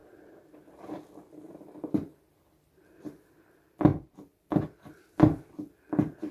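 Partly deflated vinyl inflatable pool toy being pressed and squeezed by hand, its plastic rubbing and creaking, with five short, sharp sounds in the second half.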